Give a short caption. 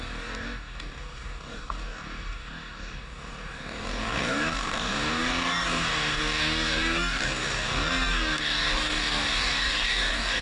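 Motocross bike engine being ridden hard on a dirt track, its pitch climbing and falling again and again as the throttle is opened and closed through the gears.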